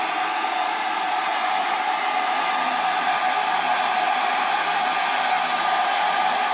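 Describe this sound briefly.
Blow dryer running steadily: a motor whine over rushing air, swelling louder now and then.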